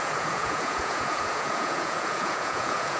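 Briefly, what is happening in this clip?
Floodwater rushing steadily down a swollen river that is still rising, with a thin, steady high tone running through it. A few low bumps on the microphone come and go.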